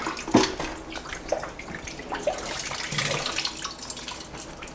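Water dripping and trickling back into a sump basin off an old submersible sump pump as it is lifted out on its discharge pipe, with a light knock about half a second in.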